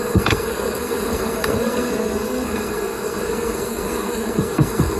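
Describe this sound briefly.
Honeybees buzzing in a steady hum as foragers come and go at the hive entrance. A few brief knocks stand out.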